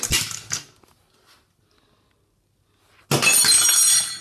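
Flipped bottles landing and clattering on a porcelain bathroom sink and counter, twice. The second clatter, about three seconds in, is louder and has a bright, glassy ringing, as if striking a glass or metal fixture.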